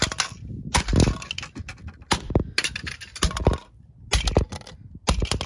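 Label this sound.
hammer blows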